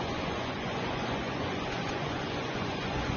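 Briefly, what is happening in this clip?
Heavy rain pouring down steadily: a dense, even hiss of rainfall.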